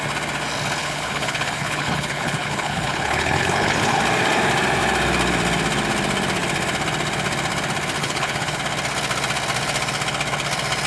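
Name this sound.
backhoe loader engine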